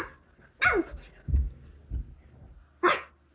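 Three short yelps, each falling steeply in pitch, mixed with dull thumps on a carpeted floor. The loudest thump comes just before the middle.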